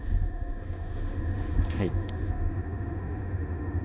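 Exhaust outlet of a running 2 kW FF parking heater under a van: a steady low combustion rumble with a steady hum above it.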